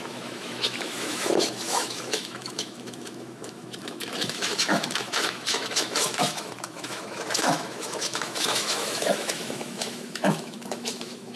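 A mini piglet's small hooves tapping irregularly on a hard wood floor, mixed with mouth clicks as it snaps up and eats a treat from a hand. The taps come thickest in the middle.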